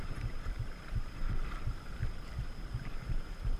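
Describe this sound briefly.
Wind buffeting a body-worn camera's microphone, an uneven low rumble with irregular thumps, over a faint steady high-pitched whine.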